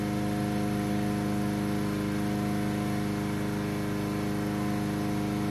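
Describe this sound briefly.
Lawn mower engine running steadily.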